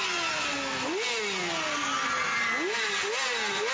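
Yamaha sport motorcycle engine revved in throttle blips: the pitch jumps up and sinks slowly back, once about a second in and then in quicker blips close together near the end.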